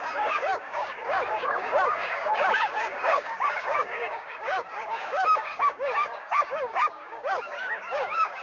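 A pack of sled dogs yipping, barking and whining together: many short rising-and-falling calls overlapping without a break.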